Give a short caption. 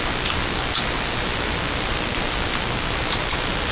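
Light, irregular clicks of someone eating with chopsticks.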